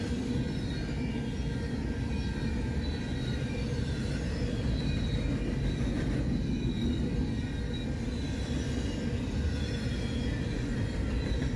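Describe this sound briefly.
Double-stack intermodal container cars rolling past: a steady rumble of steel wheels on rail, with scattered high squealing tones from the wheels.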